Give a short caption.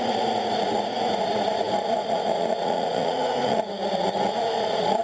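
Quadcopter's electric motors and propellers whirring loudly, heard from on the airframe, the pitch wavering up and down as the throttle changes.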